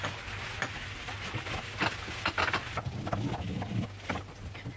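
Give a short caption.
A Scrub Mommy sponge scrubbing and a cloth wiping a stainless steel gas hob, with many small clicks and knocks against the burners and knobs.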